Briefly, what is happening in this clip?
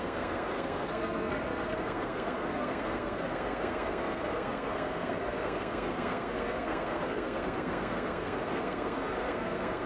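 A train running: a steady, even rumble of rail noise with a faint high whine held over it.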